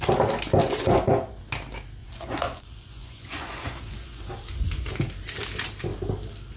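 Plastic piping bag crinkling and rustling in the hands as it is filled with whipped cream and its top is gathered and twisted. The noise comes in irregular bursts, loudest about half a second in and again near the end.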